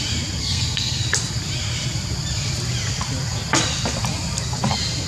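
A few sharp crackles of dry leaf litter as young macaques move about on it, the loudest about three and a half seconds in, over a steady low rumble and faint high chirping.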